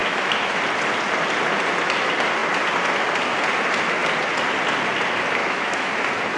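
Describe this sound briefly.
Audience applauding steadily.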